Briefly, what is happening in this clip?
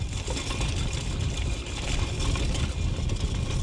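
Steady wind rumble on an action-camera microphone as a BMX rolls down a dry, rocky dirt singletrack. The tyres and frame rattle over the rough surface.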